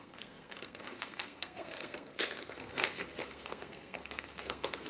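Brown paper envelope being opened by hand: the paper crinkles and tears in many short crackles, with louder rips about two and a half and three seconds in.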